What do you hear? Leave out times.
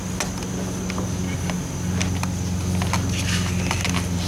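Steady low background hum with scattered sharp clicks and knocks from handling.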